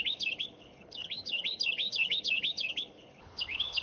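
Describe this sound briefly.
Carolina wren singing.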